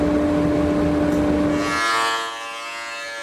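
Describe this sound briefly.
Metabo benchtop thickness planer planing a rough-sawn oak board: loud cutting noise over a steady motor hum.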